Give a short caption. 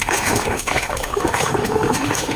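Water poured from a plastic jug through a plastic funnel into a plastic bottle.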